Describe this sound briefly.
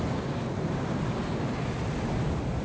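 Ocean surf washing onto a beach: a steady, unbroken rush of waves.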